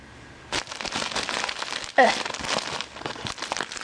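Plastic mailer bag crinkling and rustling as it is handled, starting about a second in.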